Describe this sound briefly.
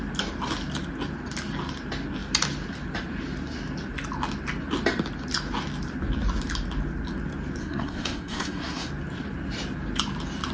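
A person chewing a mouthful of rice and fish eaten by hand, close to the microphone.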